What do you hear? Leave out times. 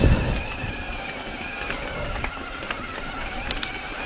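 Mountain bike rolling along a dirt trail.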